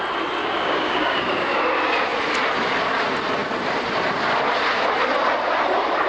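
Two F/A-18 Hornets' jet engines passing in close formation, a loud rushing roar that builds about half a second in and holds. A faint high whine falls in pitch as the jets go by.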